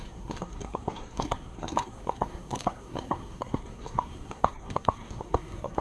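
Horse's hooves clip-clopping on an asphalt road, a steady run of sharp hoof strikes several times a second.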